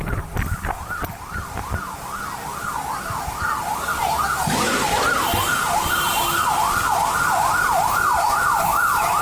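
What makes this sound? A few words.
siren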